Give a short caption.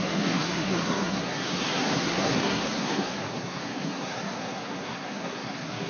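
Storm waves crashing over a sea wall and washing across a flooded promenade, with wind buffeting the microphone.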